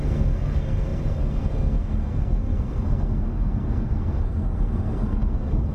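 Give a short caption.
Steady low rumble of a car driving.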